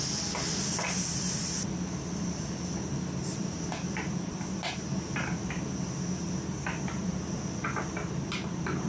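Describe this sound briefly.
A 50-litre pressure cooker being opened.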